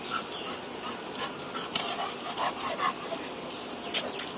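Labrador dog giving a few short whines while being washed, with several sharp clicks near the end.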